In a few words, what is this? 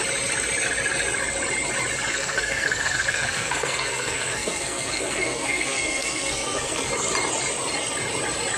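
milling machine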